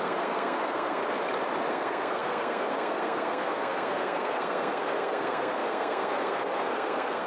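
Fast river current rushing steadily close by, easing a little near the end.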